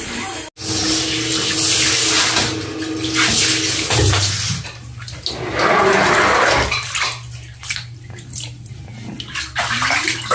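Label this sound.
water splashing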